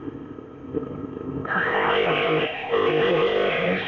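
Moped engine accelerating twice close by. Its pitch climbs, breaks off briefly about a second later, then climbs again and eases off near the end, over the steady running of a second engine.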